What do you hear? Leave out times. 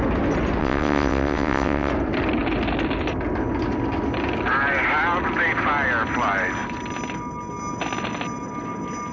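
A muffled voice over a radio link, buried in heavy rumble and hiss.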